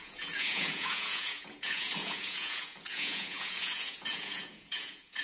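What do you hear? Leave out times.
Water being poured into a cooking pot of stir-fried snails and spices, with clinks of the pot and utensils. The pouring comes in two spells.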